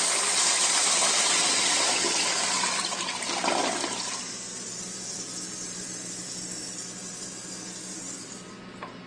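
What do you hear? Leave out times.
Crane Hymont toilet flushing on a flushometer valve.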